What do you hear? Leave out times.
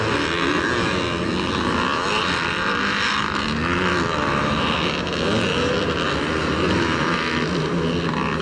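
Vintage motocross motorcycles racing, several engines revving up and down in pitch as they work around the track.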